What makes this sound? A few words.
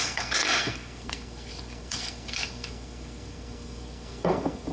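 spoon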